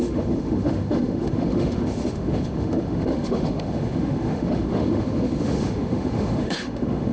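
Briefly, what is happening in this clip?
Kintetsu Minami Osaka Line electric train heard from the driver's cab as it runs over the points and rail joints into a terminal station. A steady wheel rumble carries scattered clicks.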